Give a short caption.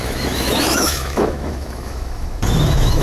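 Remo Hobby EVO-R 1/8 brushless RC truggy running off-road on 3S.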